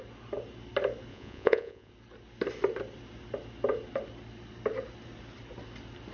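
A spatula scraping and knocking inside a blender jar while thick blended cashew sauce is emptied into a pot of soup: a string of short knocks and scrapes, about one a second, stopping about a second before the end.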